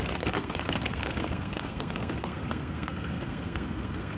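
Log campfire crackling and popping, many small sharp cracks over a steady hiss, with one louder pop about two and a half seconds in.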